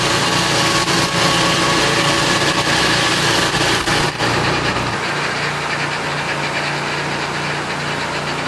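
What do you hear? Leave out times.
Peterson Automated Swingblade Mill running, its engine driving the circular saw blade as it cuts through a log.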